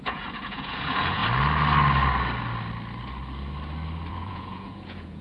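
An open-top Land Rover's engine: a click, then the engine starts and revs up about one and a half seconds in, settles and fades away.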